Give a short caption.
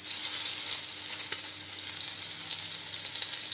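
Flour-coated burbot fish patties sizzling in vegetable oil in a non-stick frying pan.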